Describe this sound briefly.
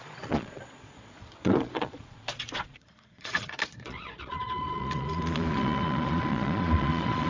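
Sounds of someone handling things in a car: a few sharp knocks and rattles.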